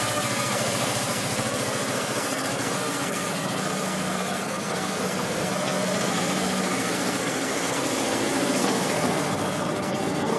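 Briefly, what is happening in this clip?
Yamaha Maxam 250 cc single-cylinder four-stroke scooter engine idling steadily just after starting, heard through its stock muffler.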